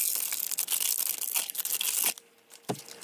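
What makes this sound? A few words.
sponge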